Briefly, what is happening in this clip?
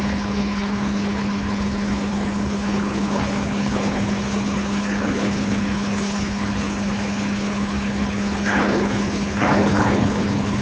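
Steady low machinery hum with a fan-like hiss, unbroken throughout.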